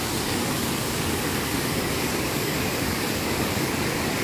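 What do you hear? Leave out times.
Steady rush of a waterfall and its rocky outflow stream.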